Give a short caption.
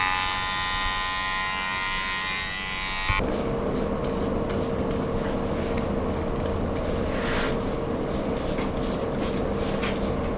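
Hair being cut off the head.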